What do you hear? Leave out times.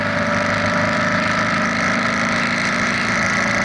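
BMW R nineT's air/oil-cooled boxer-twin engine running at a steady cruise, its pitch drifting slightly up and down with small throttle changes, over wind and road noise.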